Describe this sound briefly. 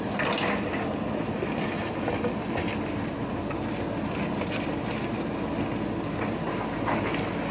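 JCB backhoe loader's diesel engine running steadily under load as the backhoe bucket digs into broken stone, with scattered knocks and clatters of rock against the steel bucket.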